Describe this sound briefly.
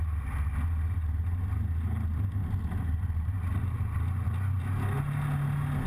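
Motorcycle engine heard from the bike with heavy wind noise while cruising.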